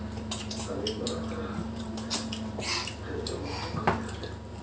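Mealtime eating sounds: a string of short, sharp clicks and clinks from plates, cups and utensils on the table, mixed with close-up chewing and lip smacking as grilled chicken is eaten by hand.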